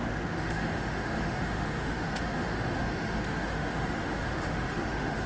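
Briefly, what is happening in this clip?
Steady hum inside a running car's cabin.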